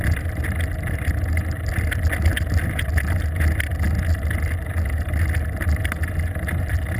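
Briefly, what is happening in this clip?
Steady loud low rumble of wind buffeting and tyre-on-asphalt noise, picked up by a GoPro camera mounted on a moving bicycle.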